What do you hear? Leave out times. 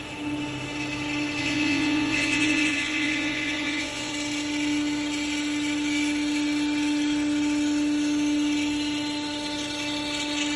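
CNC router spindle running steadily at a high pitch while its bit cuts through a plank of old wood, the cutting noise swelling and easing as the bit moves.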